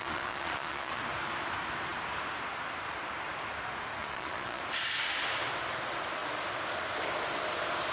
Poznan, Golencin district, Niestachowska expres way - underpass at Niestachowska
recorded under a flyover at Niestachowska street, one of the busiest express ways in Poznan. this underpass leads to Rusalka lake from the eastern parts of the city. plenty of people biking, walking and running towards the lake. continuous drone of the speeding cars above.
Poznan, Poland